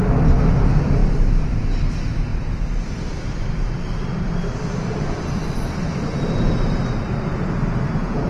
next to Guggenheim Bilbao - next to Guggenheim Bilbao (schuettelgrat)
next to Guggenheim Bilbao, under the motorway at noon